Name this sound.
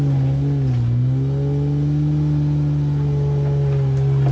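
truck engine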